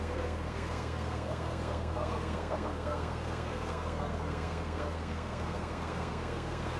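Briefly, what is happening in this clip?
Canal tour boat's engine running with a steady low hum, over a wash of water and wind noise.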